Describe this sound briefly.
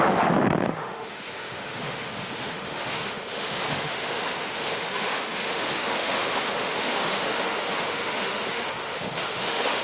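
Water rushing and splashing along a sailboat's hull as it sails under way, a steady hiss of spray and bow wave.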